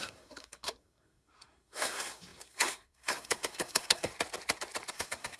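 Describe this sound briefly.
A shovel scraping and dumping wet concrete into a timber form.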